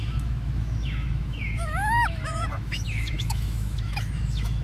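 A monkey giving short, high calls that rise and fall in pitch, the loudest about two seconds in, with scratchy noises between them.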